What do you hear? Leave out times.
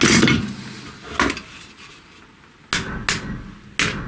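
Wooden mallet beating a sheet of galvanized steel clamped in a vise, folding its edge down. After some handling of the sheet.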